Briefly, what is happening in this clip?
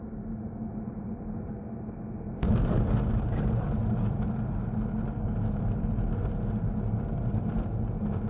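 Car driving on a snowy, icy road on Continental ExtremeContact DWS06 tyres, heard inside the cabin: a steady low drone of engine and tyre noise with a constant hum.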